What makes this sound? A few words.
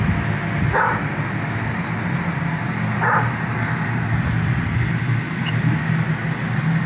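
blower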